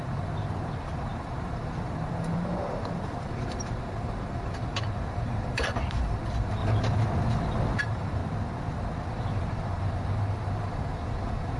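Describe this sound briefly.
A few light clicks and taps of hands handling small parts in a car's engine bay.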